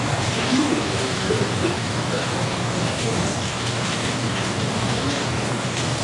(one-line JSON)
{"title": "Madison St, Flushing, NY, USA - M Train elevated station on Forest Ave", "date": "2022-03-10 10:30:00", "description": "Sounds of rain at the M Train elevated station on Forest Avenue.", "latitude": "40.70", "longitude": "-73.90", "altitude": "29", "timezone": "America/New_York"}